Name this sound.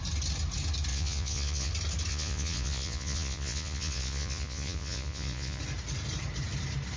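car engine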